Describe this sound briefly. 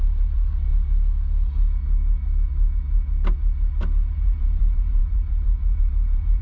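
Truck engine idling steadily, heard from inside the cab.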